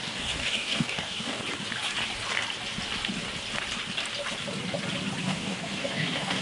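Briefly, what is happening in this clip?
Water trickling and splashing, a steady watery noise.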